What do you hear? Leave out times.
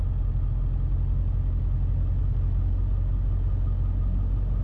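Car driving: a steady low engine and road rumble.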